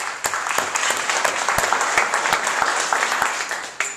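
Audience applauding for about four seconds, with a few close, sharp claps standing out, then dying away.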